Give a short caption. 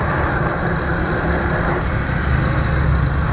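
TVS Apache RTR 180's single-cylinder four-stroke engine running steadily at cruising speed, mixed with road and wind noise.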